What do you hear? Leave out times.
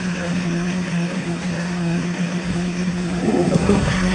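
Electric motors and propellers of a scratch-built tricopter, heard from its onboard camera.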